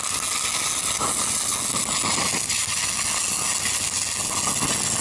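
Stick-welding arc from a 1/8-inch 6010 electrode at 75 amps, running as a steady sizzle while a tack weld is laid in the root gap of a small steel pipe joint. The arc breaks off suddenly near the end.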